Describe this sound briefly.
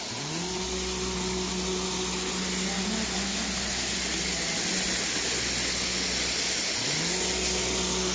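An engine or motor running steadily under a constant hiss.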